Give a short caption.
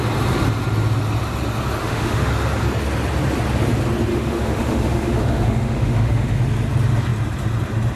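Classic American car engines running at low speed as the cars cruise slowly past, a steady, deep, low-pitched drone with no revving. The loudest source is a 1970 Plymouth muscle car rolling toward the microphone.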